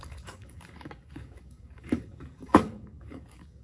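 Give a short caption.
Cardboard parcel being handled and opened, its box and packing tape crinkling and tearing, with now and then a sharp knock as small engine parts are set down on the workbench.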